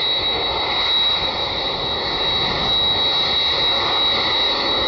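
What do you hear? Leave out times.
Jet engines of a Boeing 767 freighter taxiing at low power.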